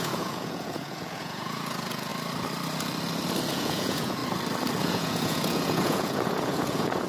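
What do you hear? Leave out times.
Small motorbike engine running on a bumpy dirt-and-grass trail, its pitch rising and falling with the throttle, with occasional knocks and rattles from the rough ground.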